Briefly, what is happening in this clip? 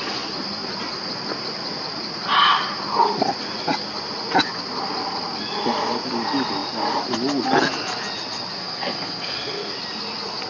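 Steady high-pitched drone of insects in the forest, one unbroken note. A few brief louder sounds break in over it.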